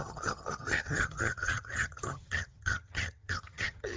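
A man's breathy, wheezing laughter: a run of short gasps, about four a second, with a low thump about a second in.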